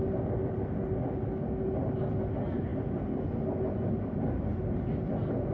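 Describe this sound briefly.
Steady running rumble inside a moving light rail tram car.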